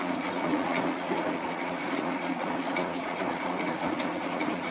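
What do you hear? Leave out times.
Bosch WAY32742 front-loading washing machine tumbling its wet load during the wash: drum motor running, with water sloshing and splashing in the turning drum.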